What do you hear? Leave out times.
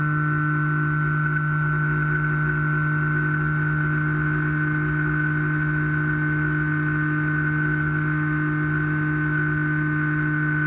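Electric motor and propeller of a Skywalker foam FPV plane running steadily in flight, heard from its onboard camera: a steady drone with a high whine above it, holding an almost even pitch, over a low rush of wind.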